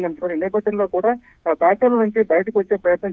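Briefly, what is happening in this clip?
A man speaking Telugu over a telephone line, his voice narrow and thin. He talks on steadily with only brief pauses.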